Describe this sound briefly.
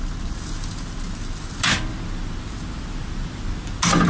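Sharp mechanical clicks of hi-fi component buttons being pressed.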